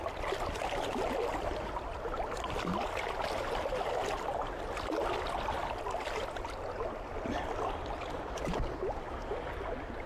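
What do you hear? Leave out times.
Water splashing around hands in a shallow river.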